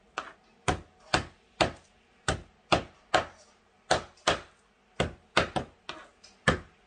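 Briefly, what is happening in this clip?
Garlic cloves being crushed on a chopping board.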